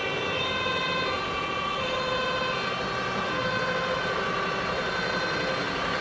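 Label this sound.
siren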